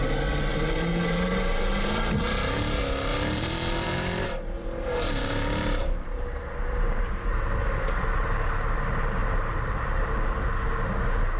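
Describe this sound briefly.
Stock exhaust of a 2017 Camaro 1SS's 6.2-litre LT1 V8, heard right at the tailpipe while driving.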